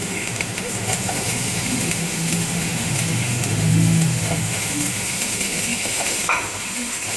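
Sliced onion frying in hot oil in a non-stick pan, with a steady sizzle. A single sharp knock comes near the end.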